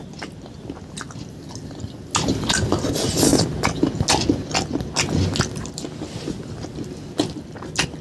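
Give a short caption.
A person chewing and crunching food eaten by hand, with many small clicks and a few louder stretches of crunching spread through.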